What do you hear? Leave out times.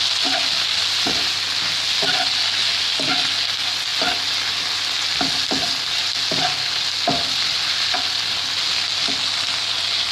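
Sliced onions, green chillies and garlic sizzling in hot oil in a wok, in a steady hiss.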